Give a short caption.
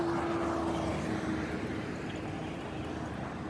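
Street traffic: several vehicles drive past, their engine and tyre noise swelling and fading.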